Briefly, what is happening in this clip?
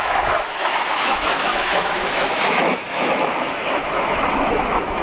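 Jet fighter flying overhead.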